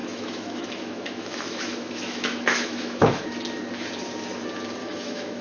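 Wooden spoon stirring batter in a stainless steel mixing bowl, with soft scrapes and clicks against the bowl. About two and a half seconds in there is a single sharp thump as the bowl is set down on the wooden counter.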